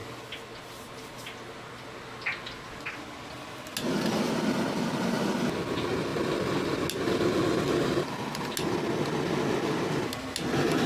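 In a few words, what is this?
gas burner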